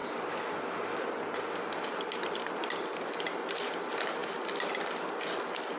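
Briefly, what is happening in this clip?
Close-up eating sounds: chewing a bite of fried beef liver while a fork scrapes and taps rice in an aluminium foil takeaway container, giving many short, sharp clicks and crinkles over a steady hiss.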